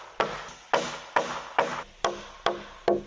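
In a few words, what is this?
hammer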